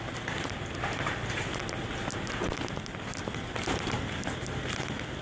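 Footsteps of a person walking, with scattered light clicks and one sharp click about two and a half seconds in.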